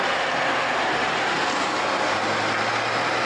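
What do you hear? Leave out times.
Large diesel tractor engines running hard under load, a steady dense engine noise throughout.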